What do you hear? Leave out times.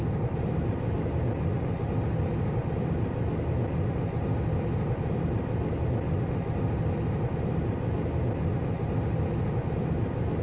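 Steady cockpit noise of an Airbus A320 taxiing: a dense, even low rumble from the idling engines and the airframe rolling, with no change in pitch or level.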